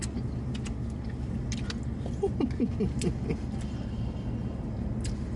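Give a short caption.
Steady low hum of a car heard from inside the cabin, with scattered light clicks of a plastic spoon against a plastic cup while eating ice cream.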